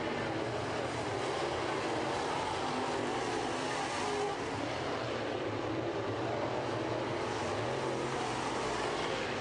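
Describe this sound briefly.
Dirt late model race cars running at racing speed around a dirt oval, their crate V8 engines blending into one steady drone, with engine pitches shifting as the cars pass by.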